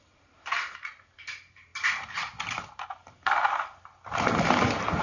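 Toy cars being handled and clattering together: a few short knocks and rattles, then denser rattling and rummaging from about four seconds in.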